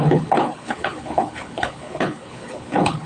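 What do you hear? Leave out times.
Boiled potato being pressed and scraped through a stainless steel colander with a plastic spatula.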